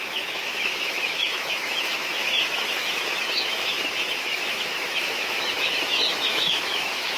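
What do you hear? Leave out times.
A large flock of young chicks peeping all at once.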